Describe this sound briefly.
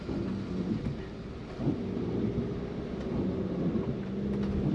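Cab interior of a Fiat Ducato-chassis motorhome moving slowly in the rain: the diesel engine runs with a steady low drone under rain and wet-road noise, with the windscreen wipers sweeping and a few short knocks.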